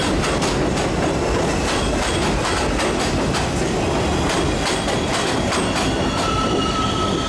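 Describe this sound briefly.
New York City Subway R62A train running on an elevated steel structure: a loud, steady rumble with regular wheel clicks over rail joints. Later on, thin high-pitched wheel squeals come in over the rumble.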